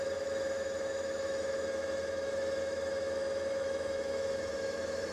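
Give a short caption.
Milling machine running with its cutter taking a side cut along a connecting rod held in the vise: a steady whine at one unchanging pitch.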